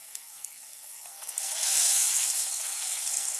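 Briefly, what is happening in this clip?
Urad dal vadas deep-frying in hot oil with a steady sizzle.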